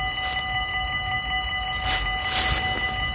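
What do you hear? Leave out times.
Low wind rumble on the microphone.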